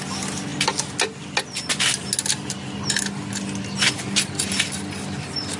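Metal clinks of a socket and wrench on the hold-down nuts of a John Deere 2010 diesel's cylinder liner bank as the nuts are run down lightly, three sharp clinks about half a second in and lighter ones after, over a steady low hum.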